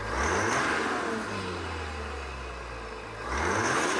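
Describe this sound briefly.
GM 3.0 L Duramax inline-six turbodiesel free-revved in eight short blips, each rising and falling in pitch with a high turbo whistle sweeping along.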